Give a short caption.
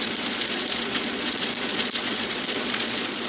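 Halibut steaks and cherry tomatoes frying in garlic butter in a pan.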